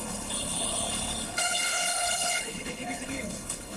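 A vehicle horn sounds one steady blast of about a second near the middle, over the continuous engine rumble and street traffic heard from inside a moving auto-rickshaw.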